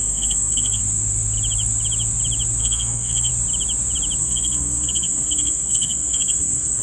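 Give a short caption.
Crickets at night: a steady high-pitched trill throughout.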